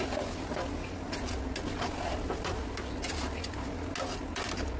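Perforated spatula knocking and scraping against a metal pot while biryani rice is stirred: a dozen or so irregular sharp clicks and taps over a steady low hum.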